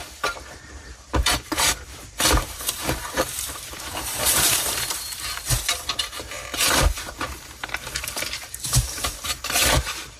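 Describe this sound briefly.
Hand work with wood: irregular sharp knocks and snaps.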